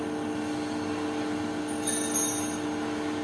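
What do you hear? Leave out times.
CNC lathe running with a steady motor whine while the turning tool cuts a small metal handle knob.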